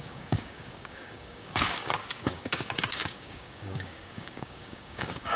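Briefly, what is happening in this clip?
An axe splitting firewood on a chopping block.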